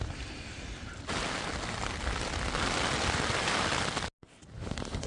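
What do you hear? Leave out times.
Strong wind rushing and gusting, in a few short clips cut together.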